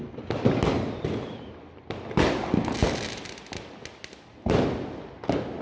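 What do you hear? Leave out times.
Many fireworks and firecrackers going off across a town.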